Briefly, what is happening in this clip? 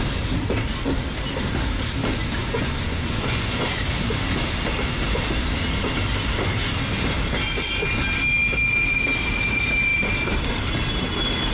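Intermodal container wagons rolling past at steady speed, a continuous rumble with rail-joint clatter.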